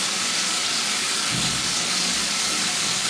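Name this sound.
hiss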